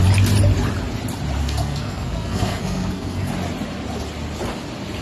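Rainwater flooding a shop floor, trickling and lapping, under a low steady hum that fades out past the middle. A short, sharp sound near the end.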